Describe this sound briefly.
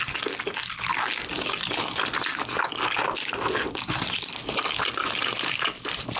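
A person eating mala-sauced pig's trotters (jokbal) close to the microphone.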